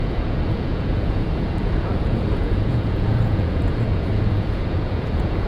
Central Station, Munich 德國 - In the station lobby
In the station lobby